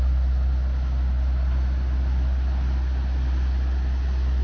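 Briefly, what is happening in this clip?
Diesel engine of a loaded river cargo barge running under power as it pulls out of a lock, a deep steady drone.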